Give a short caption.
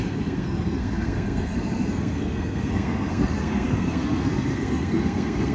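Manifest freight train's gondolas and flatcars rolling past: a steady low rumble of steel wheels on the rails.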